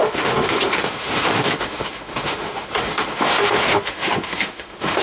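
Cardboard toy box with a clear plastic window being handled and turned over: scattered rustles, scrapes and light knocks, a little stronger about one and a half and three and a half seconds in.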